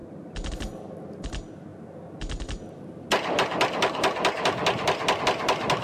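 A few scattered sharp clicks, then about halfway a fast, even run of sharp knocks, about six a second, that stops shortly before the end.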